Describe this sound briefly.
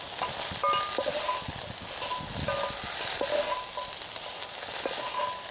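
Diced potatoes, carrots and onions sizzling in a cast iron deep pan while a spatula stirs and turns them. The spatula gives sharp scrapes and clinks against the iron.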